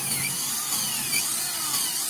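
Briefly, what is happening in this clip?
Corded electric hand drill running under load as it bores holes into a hardwood knife-handle scale.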